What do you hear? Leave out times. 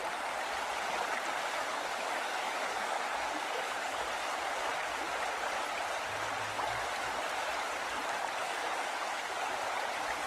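Steady rushing of running water, like a stream, without a break.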